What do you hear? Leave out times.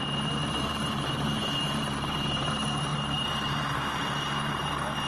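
Two military helicopters running near the ground, rotors turning and turbine engines going, a loud steady sound with a constant high whine.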